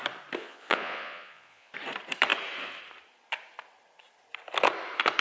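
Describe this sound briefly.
Hard plastic tool carrying case being handled: its lid is pressed down, opened and shut, with several sharp plastic clicks and knocks and rustling as the paper manual and coiled cables are packed inside.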